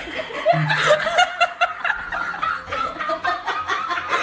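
Laughter: quick, repeated chuckling bursts, several a second.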